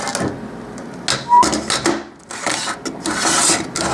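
Sheet-metal and plastic parts of a dismantled car stereo's tape-deck mechanism clicking and rattling as they are handled by hand: a handful of irregular clicks and short clatters.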